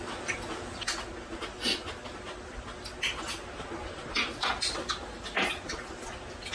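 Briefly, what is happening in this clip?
Eating at the table.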